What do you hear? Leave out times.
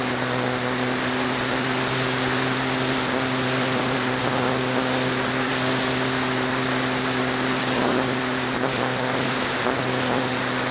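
Flyzone Calypso RC plane's electric motor and propeller heard from the onboard camera, running as a steady drone over wind rush.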